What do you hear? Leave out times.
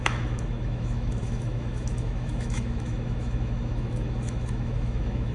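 Light handling sounds of foam adhesive squares being peeled off and pressed onto cardstock.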